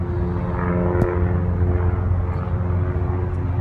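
A car engine idling steadily, heard as a low, even hum, with a single sharp click about a second in.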